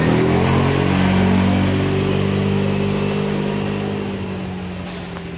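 A motor vehicle's engine passing by and fading away. Its pitch sinks slowly as the sound dies down over about five seconds.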